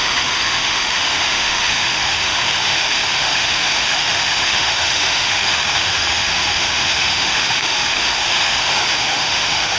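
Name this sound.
fountain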